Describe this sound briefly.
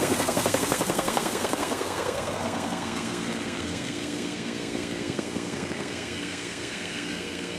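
A gyroplane flying low overhead.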